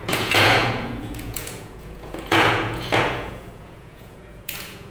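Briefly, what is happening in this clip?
About half a dozen short knocks and scrapes of tools and wires being handled on a wooden workbench.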